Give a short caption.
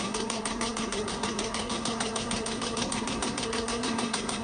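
Märklin toy donkey engine running on compressed air, giving rapid, even exhaust beats over a steady hum.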